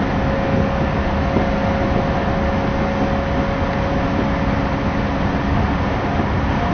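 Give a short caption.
Running noise heard inside a JR East E231 series suburban electric train (set U-588, with renewed Hitachi IGBT-VVVF equipment) travelling at a steady speed: a continuous rumble of wheels and running gear with a steady held whine.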